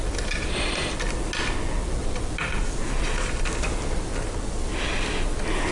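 Scattered light clicks and brief soft rustles of plant stems and foliage being handled and repositioned in a flower arrangement.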